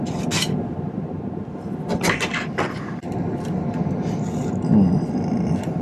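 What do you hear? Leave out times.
Irregular rubbing and scraping noises with a few sharp clicks, like tools or hands moving on a work surface.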